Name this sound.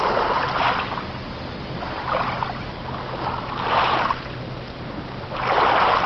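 waves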